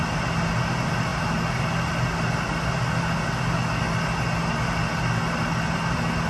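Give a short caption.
Steady cabin drone inside a Boeing 717-200 airliner, an even rushing noise over a low, level hum that does not change.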